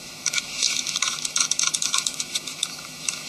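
Rapid small clicks and taps of a precision screwdriver and tiny screws against a phone's plastic mainboard cover, bunched in the middle, with one sharper click near the end of the cluster.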